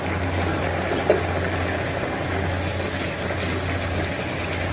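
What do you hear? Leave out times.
Rice pulao bubbling as it boils in a frying pan over a gas burner, its water nearly cooked off. A spatula stirs through it.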